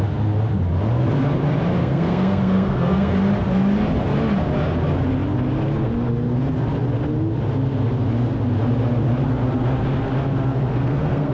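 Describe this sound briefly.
A 2-litre banger racing car's engine heard from inside its stripped-out cabin, running steadily at low revs. Its pitch rises and falls several times as the throttle is eased on and off.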